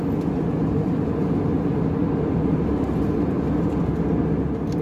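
Steady cabin noise of an Airbus A320 in flight, heard inside the cabin: an even, unbroken rush of engine and airflow noise, heaviest in the low end.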